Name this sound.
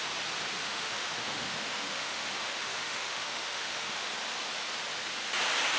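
wind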